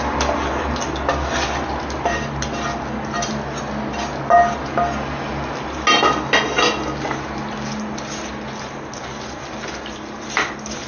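Wooden spatula stirring and scraping a thick besan-and-mawa mixture in a nonstick pot over the gas, with a light sizzle of hot ghee and now and then a sharper knock of the spatula against the pot.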